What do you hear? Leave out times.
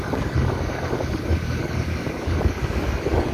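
Wind rushing over the microphone of a motorcycle riding at speed on an open highway, with the bike's engine and road noise underneath.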